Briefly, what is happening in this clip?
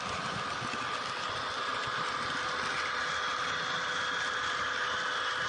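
HO-scale model train running along the track.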